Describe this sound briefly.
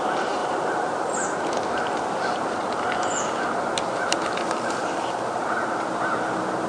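Outdoor woodland ambience.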